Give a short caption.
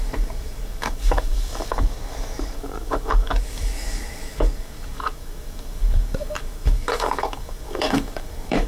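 Handling noise from an aluminum briefcase-style card case and its cardboard box: irregular clicks, taps and knocks as the metal case is tipped, turned and set down.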